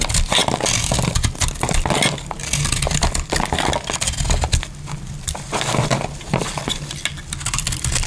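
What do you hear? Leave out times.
Dry, brittle soap being shaved and cut with a snap-off utility knife blade, thin plates cracking and crumbling off in a dense run of crisp crackles.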